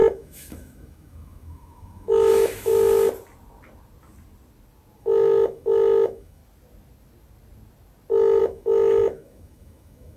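Telephone ringback tone in the British double-ring pattern, heard while a call rings out unanswered: short double rings about every three seconds, one ring at the start and then three full pairs.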